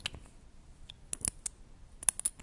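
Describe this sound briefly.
Close-miked ASMR trigger sounds, made by a person imitating the noises of objects: irregular sharp, crisp clicks and snips that come in clusters with short pauses between them, faint overall.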